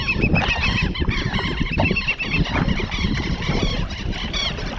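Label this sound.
kayak paddling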